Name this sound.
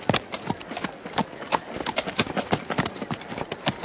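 horse hooves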